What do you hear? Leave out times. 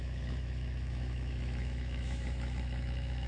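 Heavy diesel engine running steadily with a deep drone.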